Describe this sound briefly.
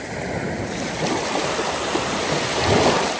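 Small ocean waves breaking and washing up a sandy beach.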